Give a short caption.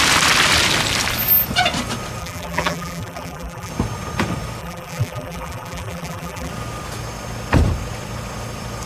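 A car drives along a wet road.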